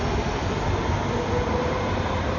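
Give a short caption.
LA Metro D Line subway train pulling out: a steady rumble with the traction motors' whine rising in pitch as it gathers speed. After a sudden cut it gives way to quieter station hum, with a train approaching far down the tunnel.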